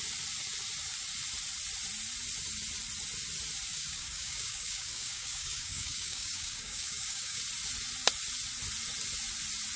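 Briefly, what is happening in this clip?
Burgers sizzling in a hot frying pan over an open fire.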